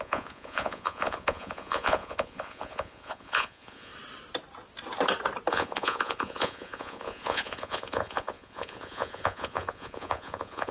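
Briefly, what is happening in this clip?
Irregular small clicks and taps of a screwdriver working two screws into deep screw holes in an Electrolux vacuum cleaner's plastic housing.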